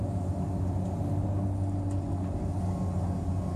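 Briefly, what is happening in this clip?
Cat 385C L excavator's C18 diesel engine running steadily under load, heard from inside the cab while digging and loading topsoil.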